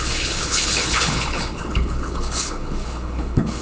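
Paring knife slicing a peach half into chunks on a wooden cutting board: faint cutting sounds, with two soft knocks of the blade on the board, about two seconds in and near the end.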